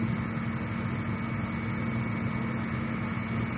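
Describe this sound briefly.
Crawler excavator's diesel engine idling with a steady low hum.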